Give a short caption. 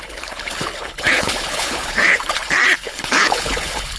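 Live decoy hen duck, a hybrid mallard-cross 'court-cri' caller bred for a soft call of few notes, quacking loudly about half a dozen times as it is pulled from the water by its tether, with splashing.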